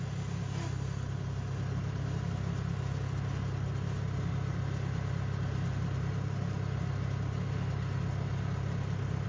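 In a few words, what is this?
harvester engine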